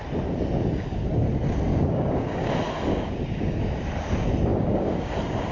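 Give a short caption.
Wind rushing over a helmet-mounted GoPro Hero 3+ microphone while skiing downhill, mixed with skis scraping over hard granular snow.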